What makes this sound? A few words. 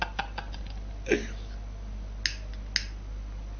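laughter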